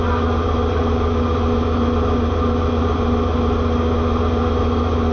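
Steady low hum of a ship's onboard machinery, unchanging, with a few constant tones above the hum.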